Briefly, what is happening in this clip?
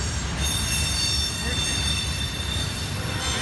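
CSX Q125 double-stack intermodal freight train rolling past, its cars giving a steady loud rumble on the rails. High-pitched squealing from the wheels comes and goes over it throughout.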